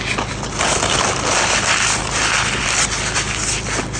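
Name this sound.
paper napkin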